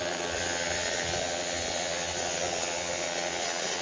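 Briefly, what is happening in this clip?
Hair dryer running steadily, an even, unchanging noise.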